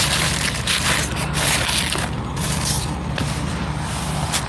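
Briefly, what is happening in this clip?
Crinkly rustling of large cucumber leaves being brushed and pushed aside by hand.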